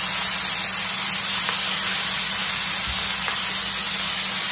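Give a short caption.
Pollock fillets sizzling steadily in hot, deep grease, a constant even hiss of frying.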